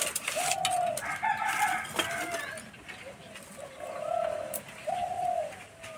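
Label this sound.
dove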